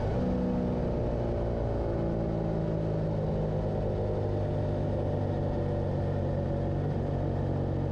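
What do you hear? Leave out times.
Motorcycle engine running while riding, its pitch rising and falling slowly with the throttle.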